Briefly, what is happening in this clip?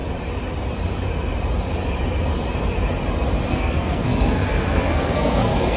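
Freight cars, covered hoppers and boxcars, rolling past on steel rails with a steady rumble of wheels. The sound swells as the last cars pass close.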